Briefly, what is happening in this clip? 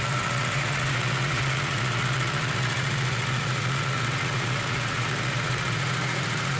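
Car-engine generator set running at a steady speed with no load on it, a constant engine note that holds throughout.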